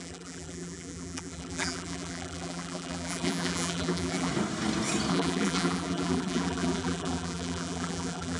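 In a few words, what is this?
background rumble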